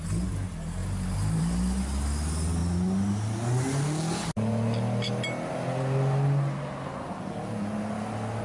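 A car engine accelerates hard, its pitch climbing in about three rises as it changes up through the gears. An abrupt cut comes about halfway through. After it an engine runs more steadily with a slowly rising pitch as a car drives by.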